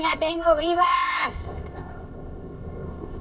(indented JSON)
{
  "title": "Taganga, Playa Grande. Carmen vendedora de cocadas",
  "date": "2011-03-27 15:14:00",
  "description": "Carmen vende cocadas dulces hechos con coco, papaya, tamarindo y panela... así los promociona en la playa grande",
  "latitude": "11.27",
  "longitude": "-74.20",
  "altitude": "5",
  "timezone": "America/Bogota"
}